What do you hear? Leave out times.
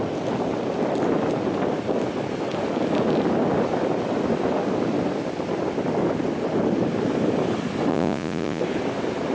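Sea surf breaking steadily in the shallows of a sandy beach, mixed with wind buffeting the microphone.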